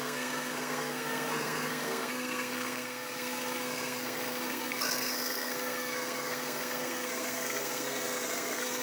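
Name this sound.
machine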